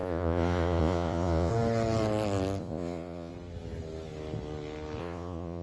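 A 250 speedway bike's engine running hard at high revs, its pitch sagging and the sound dropping away about two and a half seconds in. It then runs on more quietly and steadily.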